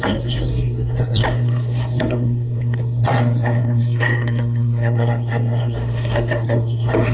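Metal clicks and knocks from the needle-trip arm and star wheel of a New Holland 67 Hayliner square baler being worked by hand; the loudest is a sharp click about three seconds in. Under it runs a steady low hum, and birds chirp near the start.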